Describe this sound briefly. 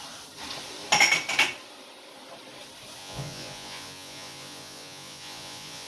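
Dishes and cutlery being washed at a kitchen sink: scattered sharp clinks and clatters of crockery and metal, over a steady rush of running tap water.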